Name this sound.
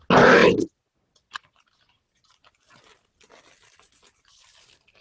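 plastic bag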